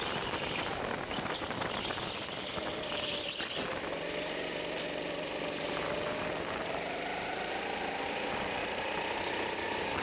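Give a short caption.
Go-kart motor running under the driver, its pitch rising and falling as it speeds up on the straights and slows for the corners.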